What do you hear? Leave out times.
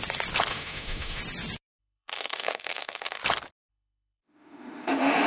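A steady crackling scrape with repeated clicks, which cuts off suddenly. After a short burst and a moment of silence, a power tool's motor starts and whirs.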